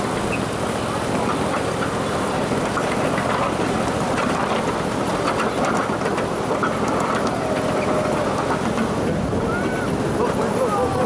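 Steady rolling rumble of a ride-on miniature train running along its track, with faint voices toward the end.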